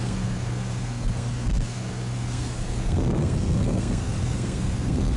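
Motorboat under way: a steady engine hum under the rush of water and wind, with wind buffeting the microphone in gusts.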